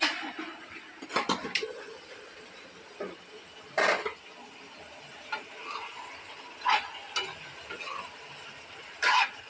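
A metal spoon stirring and scraping vegetable masala in an aluminium kadhai, with an irregular run of sharp metal clinks against the pan and its lid.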